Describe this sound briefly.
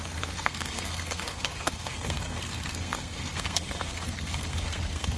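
Light rain pattering on a tarp overhead: a soft steady hiss with scattered sharp drop taps.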